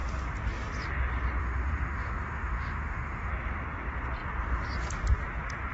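Outdoor ambience: a steady faint hiss over a low rumble, with scattered short, high chirps of small birds. A brief soft thump comes about four and a half seconds in.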